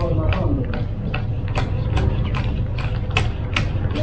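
A wad of paper banknotes being counted by hand, each note flicked past with a crisp snap, about two or three snaps a second. The last two snaps are the loudest.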